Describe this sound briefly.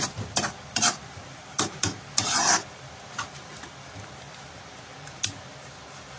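Metal tongs scraping and clicking against a pan while tossing noodles and chopped greens. The sharp short strokes come in four groups, with quiet pauses between them.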